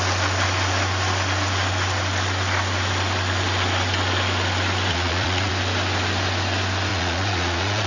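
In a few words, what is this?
tractor engine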